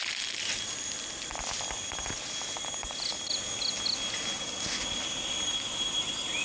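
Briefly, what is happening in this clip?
Outdoor woodland ambience: a steady high insect drone with a few short bird chirps and some soft knocks.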